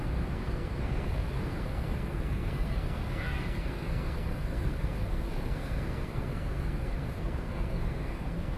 Taoyuan Station - Environmental Noise
Square in front of the station, The air-conditioned department stores noise, Traffic Noise, Sony PCM D50 + Soundman OKM II
Taoyuan County, Taiwan, 12 August, 13:25